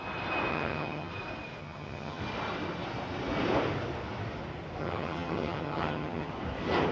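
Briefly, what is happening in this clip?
Jet airliner engines at high power as the aircraft passes and climbs away.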